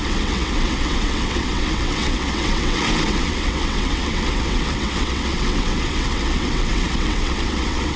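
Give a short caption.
Fairchild J44 turbojet running at a steady speed on a ground test stand, a loud, even rush of jet noise that neither spools up nor winds down.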